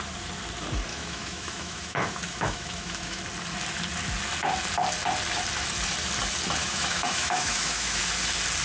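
Cubed beef and chopped onions sizzling in oil in a large frying pan, a wooden spoon stirring them and knocking against the pan several times. The sizzle grows louder as the meat heats.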